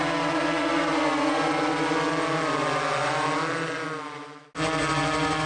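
Electric motors and propellers of a multirotor crop-spraying drone buzzing in flight, the pitch wavering up and down as the rotor speeds change. The sound fades out about four and a half seconds in, cuts off abruptly, then resumes as a steady buzz while the drone hovers.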